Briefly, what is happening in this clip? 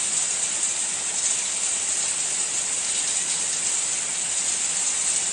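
Steady rain falling: an even, unbroken hiss of drops, bright and high, that holds at one level throughout.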